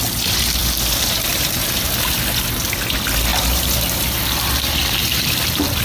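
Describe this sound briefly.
Water spraying from a fireman-style hose nozzle onto a car wheel and tyre, a steady spray with splashing as it rinses off the wheel cleaner and brake dust.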